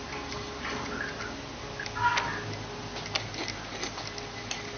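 Scattered small clicks of a metal teaspoon scooping flesh out of a halved kiwi and being eaten from.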